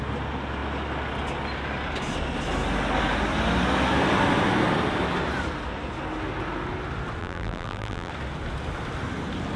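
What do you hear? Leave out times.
Heavy diesel trucks driving past at low speed, engines running with tyre and road noise.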